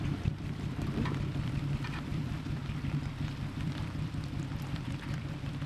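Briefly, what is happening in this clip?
Old Ford 4x4 truck's engine idling steadily as it crawls off-road in low gear with the clutch fully out, under steady rain on the truck. A few sharp knocks from the truck over the rough trail.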